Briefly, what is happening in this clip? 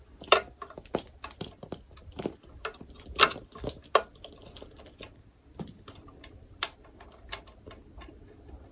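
Scattered small clicks and taps at an irregular spacing as battery-cable ring terminals are fitted onto a power inverter's terminal posts and the screw caps are turned down by hand.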